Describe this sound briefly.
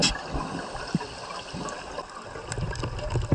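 Scuba diver breathing underwater through a regulator.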